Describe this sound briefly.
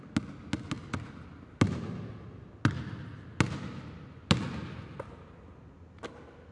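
Workout sounds.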